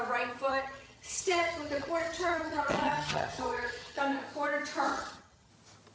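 A woman's voice speaking in short phrases, in the manner of a line dance instructor calling steps, with a single low thump about three seconds in.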